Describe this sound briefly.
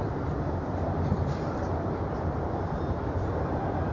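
Steady low rumble of outdoor background noise, heaviest at the low end, with no distinct events.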